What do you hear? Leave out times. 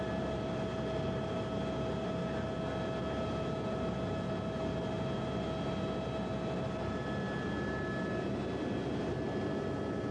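Steady cabin noise of a passenger aircraft in flight: engine drone and rushing air, with a few steady whining tones.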